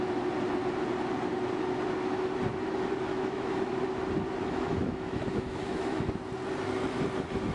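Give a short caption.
Longboard wheels rolling on asphalt: a steady rumble with a constant hum.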